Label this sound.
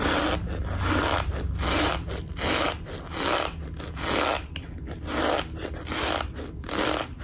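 chewing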